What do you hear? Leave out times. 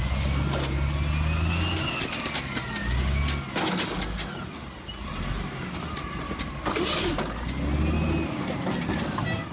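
Automated side-loader garbage truck emptying a wheeled recycling cart. The diesel engine revs to drive the hydraulics, with a whine that rises and falls in pitch several times as the arm grabs, lifts and sets the cart back down. A few sharp knocks come as the cart is dumped.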